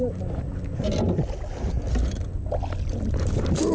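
Steady low wind rumble on the microphone aboard a small fishing boat, with a man's brief exclamations as a hooked bass is brought alongside and swung onto the deck near the end.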